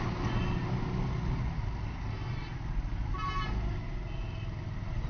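Busy street traffic of motorcycles and motor rickshaws with a steady low engine rumble, and several short horn toots, the loudest about three seconds in.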